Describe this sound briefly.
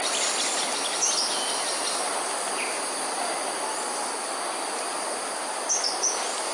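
Steady high-pitched insect drone with short bird chirps scattered throughout, over a steady low background hum.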